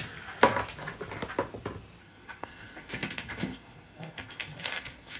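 Kitchen utensils clinking and knocking at irregular intervals as steamed boilies are lifted out of the pot.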